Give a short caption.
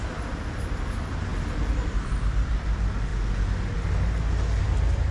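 Low, steady rumble of street traffic, with car engines running nearby.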